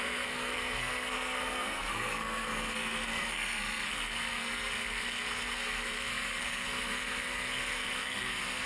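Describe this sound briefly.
1972 Honda CB350's parallel-twin engine pulling hard at race speed, heard from the rider's helmet camera. Its pitch climbs slowly over long stretches and breaks sharply a few times.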